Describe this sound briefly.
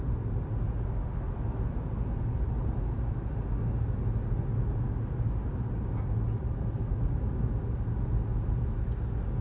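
Steady low rumble of road and engine noise from a moving car, heard from inside the cabin.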